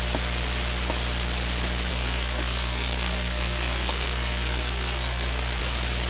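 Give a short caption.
Steady hiss and low electrical hum from an old film soundtrack, with a few faint, scattered ticks.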